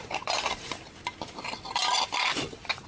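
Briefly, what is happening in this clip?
Irregular small clicks and rattles of diecast model car parts being handled and pulled apart: the black engine and interior tub working loose from the red body.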